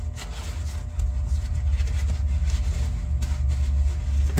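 Steady low hum of room tone with a few faint rustles and soft clicks, the handling noise of a shop towel wiping oil from around an engine's oil filter mount.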